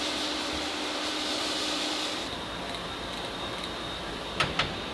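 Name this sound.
metal clinking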